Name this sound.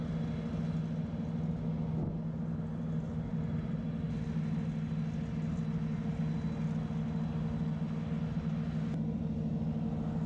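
truck engine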